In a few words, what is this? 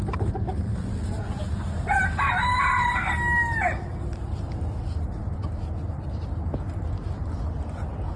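rooster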